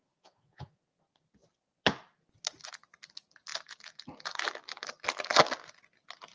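Foil trading-card pack being torn open and crinkled by hand, a dense crackly rustle from about two and a half seconds in until near the end. It comes after a few light clicks of cards being handled on the table.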